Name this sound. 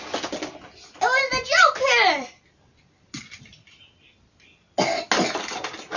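toy cars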